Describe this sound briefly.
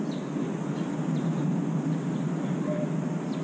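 Steady low rumbling background noise.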